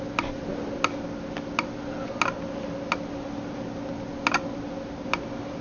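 Sparse, sharp clicks of a computer mouse, about one every two-thirds of a second with a quick double click about halfway through, over a faint steady hum.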